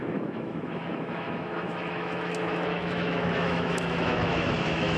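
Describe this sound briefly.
Hawker Hurricane Mk XIIa's Packard Merlin V12 engine running in flight overhead, the drone growing steadily louder while its pitch slowly falls.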